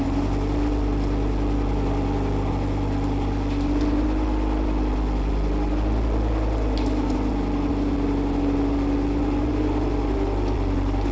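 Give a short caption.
1998 JCB 803Plus mini excavator's diesel engine running steadily at working revs, with small dips and rises in pitch as the hydraulics dig and load spoil.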